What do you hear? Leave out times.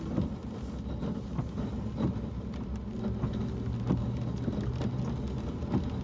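2001 Dodge Dakota pickup driving on a wet road, heard from inside the cab: the engine runs steadily with its pitch drifting a little, under tyre hiss from the wet surface.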